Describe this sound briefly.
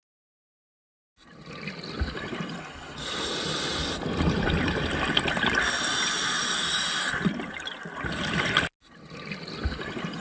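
Scuba diver breathing through a regulator underwater.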